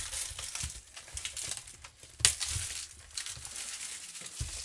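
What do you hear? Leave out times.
Plastic shrink wrap being torn and crumpled off a 2018-19 Donruss Soccer trading-card box, in crinkling, tearing spells with a few sharp crackles.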